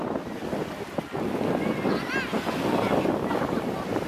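Small waves washing onto a sand beach under steady wind buffeting the microphone, with a few short high-pitched cries rising and falling, one at the start and another about two and a half seconds in.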